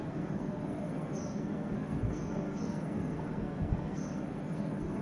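Short high-pitched chirps repeating irregularly, roughly one or two a second, over a steady low rumble.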